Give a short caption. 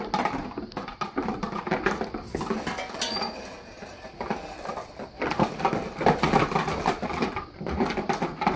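Hanging plastic cups, bowls and frisbees clattering and knocking together as a Labrador puppy bites and tugs at them, a busy, irregular run of knocks and clicks.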